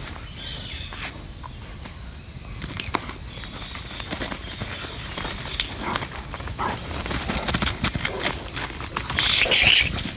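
A Great Dane and a Mudhol Hound scuffling and padding about on grass and dry leaves in play, with scattered small rustles and clicks over a steady faint high whine. Near the end comes a short burst of loud close rustling and knocks as the Great Dane brushes right against the phone.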